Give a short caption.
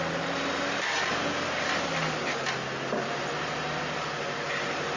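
Workshop machinery running with a steady hum that shifts pitch a few times.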